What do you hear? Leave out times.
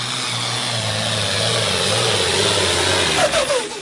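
Pulling tractor's turbocharged diesel engine running hard under load and growing louder.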